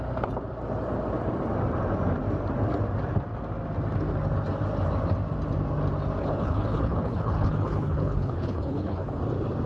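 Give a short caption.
John Deere tractor's diesel engine running steadily while it works a rear-mounted snowblower.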